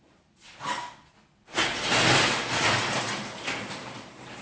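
Motorized overhead garage door opening: a short start-up sound, then the door rumbling and rattling up its tracks, loudest about two seconds in and fading over the next few seconds.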